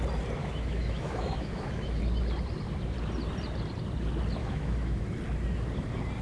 Strandbadweg, Mannheim, Deutschland - Strandbad Ambiente
Strandbad, Rhein, Schiffe, Gänse mit Jungtieren, Wellen, Wind, Vögel, urbane Geräusche